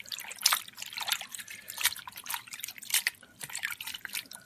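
Wet walleye skins squeezed and kneaded by hand in a basin of tanning solution: irregular splashes, sloshes and drips of the liquid.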